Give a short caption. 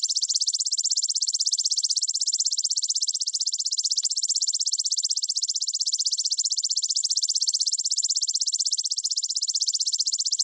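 Belalang raja insect calling: a fast, tightly packed, high-pitched trill that runs on without a break.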